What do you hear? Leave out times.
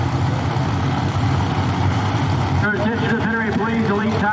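Two Pro Outlaw 632 drag cars' big-block V8 engines holding at the starting line with a steady low drone.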